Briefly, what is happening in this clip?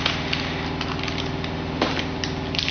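Stiff plastic blister packaging of small LED marker lights crackling and snapping as it is pried open by hand, in several short sharp crackles. A steady low mechanical hum runs underneath.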